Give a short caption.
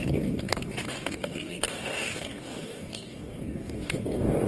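Inline skate wheels rolling over rough asphalt in a steady rumble, with scattered sharp clicks from hockey sticks and the puck.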